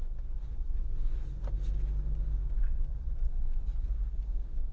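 Steady low in-cabin rumble of a Toyota Land Cruiser Prado with the 2.8-litre turbo-diesel four-cylinder, driving on city streets, with a single click about a third of the way in.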